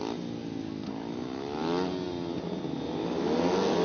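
Several speedway motorcycles' single-cylinder methanol engines revving up and down together at the start tape, the pitch rising and falling as the riders blip their throttles before the tape goes up.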